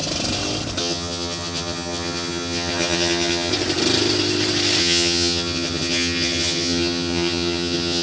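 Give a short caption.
GPXMoto TSE250R dirt bike's 250cc single-cylinder four-stroke engine under way.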